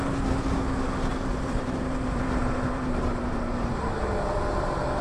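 Motorcycle engine running at speed under heavy wind rush, its steady note sinking slightly as the throttle eases.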